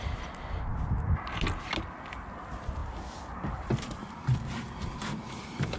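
Footsteps and the handling of a camper's side entry door as it is unlatched and opened: two sharp clicks about one and a half seconds in, then scattered light knocks and steps at the doorway.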